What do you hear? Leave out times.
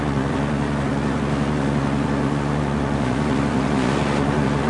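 Fishing boat's diesel engine running steadily under way, a constant even drone.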